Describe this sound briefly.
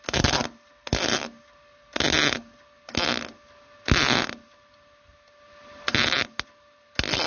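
MIG welder stitch-welding a repair patch of sheet steel into a car's door pillar.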